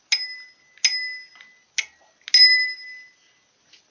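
Mini dome bicycle bell on a handlebar rung four times with its thumb lever: four bright dings, each ringing briefly, the third cut short and the last the loudest and longest.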